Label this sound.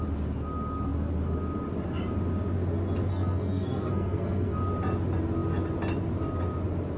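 backup alarm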